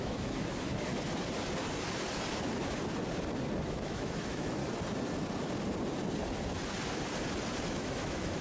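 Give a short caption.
Wind buffeting the microphone over a steady rush of surf, with a heavy low rumble throughout.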